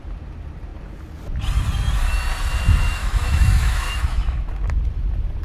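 A high motor whine that rises as it starts, over low rumbling. It runs for about three seconds from one and a half seconds in, stops abruptly, and comes back right at the end.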